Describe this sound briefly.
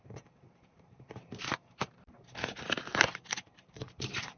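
Stickers being peeled off a glossy sticker sheet and rubbed down onto paper by hand: crinkling, tearing rustles in irregular bursts.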